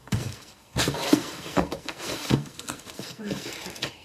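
Cardboard boxes and packaging being handled: irregular rustling, scraping and a few light knocks, easing off near the end.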